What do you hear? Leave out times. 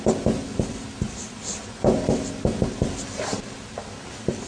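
Marker writing on a whiteboard: a string of short, irregularly spaced taps and strokes of the tip against the board.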